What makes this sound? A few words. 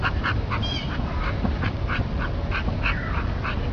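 canid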